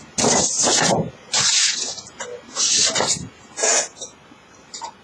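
A folded paper card rustling as it is handled, in about four short rustles.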